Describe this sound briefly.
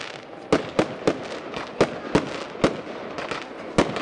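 Aerial fireworks display.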